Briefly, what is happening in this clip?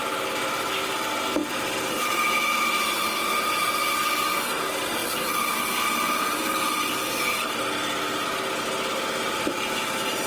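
Bandsaw cutting through a wooden shoe-last blank: a steady rasp of the blade in the wood with a whine that comes and goes as the blade bites.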